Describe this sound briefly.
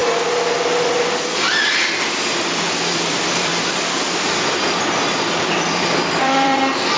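CRT production-line machinery running.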